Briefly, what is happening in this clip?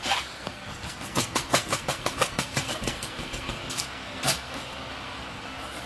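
A capuchin monkey tapping and patting a rubber balloon: a few separate knocks.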